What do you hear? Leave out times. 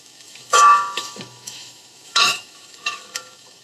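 Clam roast with onions and curry leaves frying in a metal wok.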